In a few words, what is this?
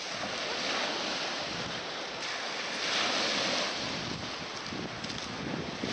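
ocean waves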